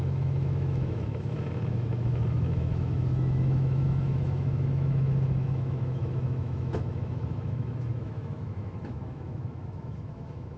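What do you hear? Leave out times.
Cummins ISL9 diesel engine of a 2009 NABI 40-foot transit bus running under way, heard from aboard as a steady low drone.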